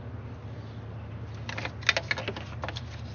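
A quick run of small metallic clicks and ticks, about halfway through, from an oil filter cap wrench being fitted and worked on an old oil filter to loosen it, over a steady low hum.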